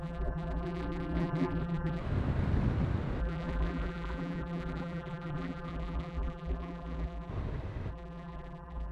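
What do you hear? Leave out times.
BMW R1200RT motorcycle engine accelerating.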